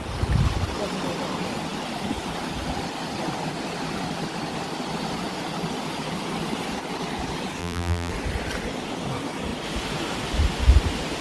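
Steady rushing of a mountain stream flowing over rocks. A few low thumps sound about ten and a half seconds in.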